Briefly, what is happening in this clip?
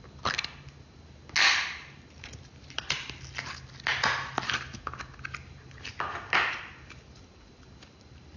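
Glossy slime and small plastic slime containers being handled.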